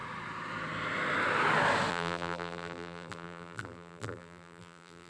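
A motor vehicle passing by. Its engine and tyre noise swells to a peak about two seconds in and then fades. Near the end, a few sharp knocks of a chopping knife on a wooden stump.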